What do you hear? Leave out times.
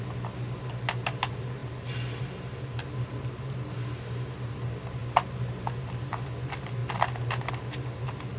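Small hard plastic toy pieces clicking and tapping as fingers fit miniature accessories into a plastic toy purse case: irregular light clicks with a few soft scrapes.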